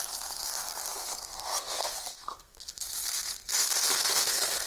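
Plastic wrapping crinkling and rustling against a styrofoam packing insert as a wrapped statue base is pulled out and handled. It gets louder about three and a half seconds in.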